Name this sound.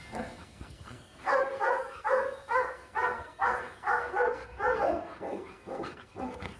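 dog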